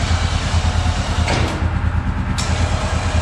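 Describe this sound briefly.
Yamaha Grizzly 450 ATV's single-cylinder four-stroke engine running at a steady idle.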